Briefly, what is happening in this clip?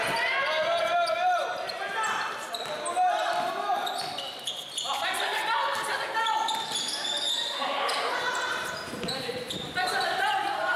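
Basketball game in a large echoing hall: players and onlookers shouting and calling out almost without a break, with the ball bouncing on the court.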